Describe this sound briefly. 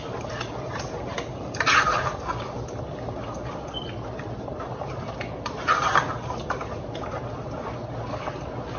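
Ground beef in tomato sauce being stirred in a frying pan.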